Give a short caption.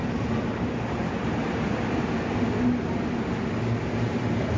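LHB passenger coaches of an express train rolling past along the platform as the train pulls in: a steady, unbroken rumble of wheels on the rails.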